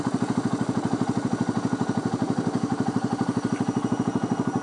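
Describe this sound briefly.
An engine idling steadily: a low, even hum with a rapid regular beat that does not change, and a few faint clicks.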